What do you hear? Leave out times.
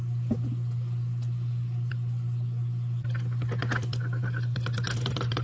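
Metal spatula stirring colour into liquid soft-bait plastic in a glass measuring cup.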